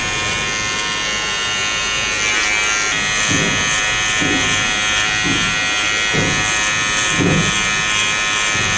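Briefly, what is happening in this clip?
Electric hair clipper running with a steady high buzzing whine as it carves a thin tattoo line into closely cut hair on the side of the head.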